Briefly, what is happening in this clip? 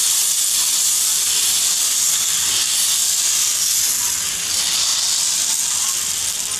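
Millet dosa batter sizzling steadily as it is poured onto a hot dosa pan and spread in circles with a ladle.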